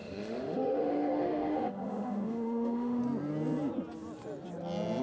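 Several cattle mooing at once, long drawn-out calls overlapping one another, with a new call rising in pitch near the end.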